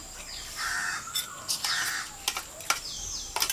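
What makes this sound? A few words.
bird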